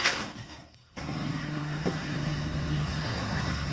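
A brief rustle or scrape, then about a second in a steady low motor hum begins abruptly and holds level.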